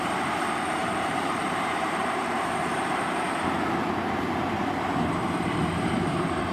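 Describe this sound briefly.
Maxxi Bimo 102L rice combine harvester running steadily as it drives through a muddy paddy carrying a load of grain sacks.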